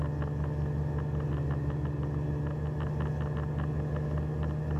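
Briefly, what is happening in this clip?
Drone's propellers and motors buzzing steadily in flight, heard up close from the drone itself, the pitch shifting slightly as it manoeuvres.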